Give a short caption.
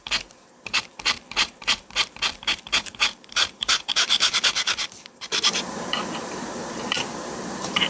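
Small hand work at a watchmaker's bench.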